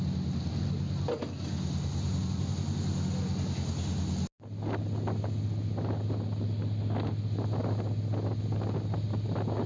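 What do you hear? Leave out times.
Catamaran ferry's engines running with a steady low drone.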